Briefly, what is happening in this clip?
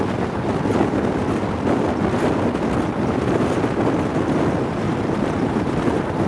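Wind rushing over a microphone held out of a high-speed train's window, mixed with the steady running noise of the HST on the rails at speed. The noise stays steady, with no distinct events.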